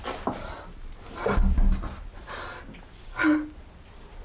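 Gasping breaths and a short, sighing sob, with a dull thump about one and a half seconds in.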